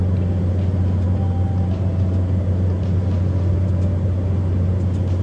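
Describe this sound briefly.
Steady low drone of a light tour aircraft's engine, heard from inside the cabin.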